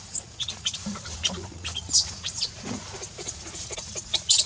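Baby macaque giving short, high-pitched squeaks in a few quick bursts: at the start, about two seconds in, and near the end.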